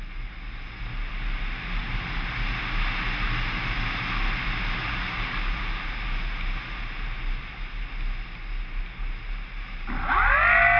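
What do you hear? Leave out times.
Air rushing past the model glider while it glides with its propeller folded.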